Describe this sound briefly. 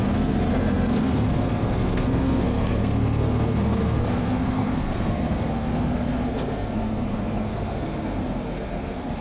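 Interior ride noise of a Nova Bus LFS articulated city bus under way.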